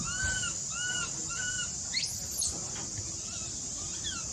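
Infant macaque squealing: three short, arched, high squeals in quick succession, a higher rising squeal near the middle, then a few falling calls near the end, over a steady high hiss.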